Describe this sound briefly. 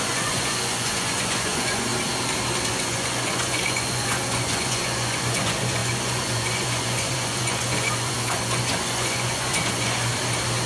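Bindery gathering machinery running, a steady mechanical clatter with a constant high whine and scattered light clicks.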